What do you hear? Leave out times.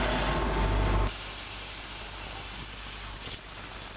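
A CNC brake-lining drilling machine running: its drill motors hum steadily.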